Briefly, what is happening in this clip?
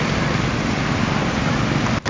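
Steady low rumble and hiss of outdoor background noise with no distinct events.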